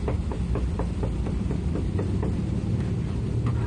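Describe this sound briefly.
A large knife chopping cooked meat on a wooden chopping block.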